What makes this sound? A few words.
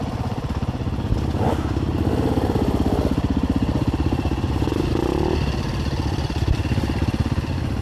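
dirt bike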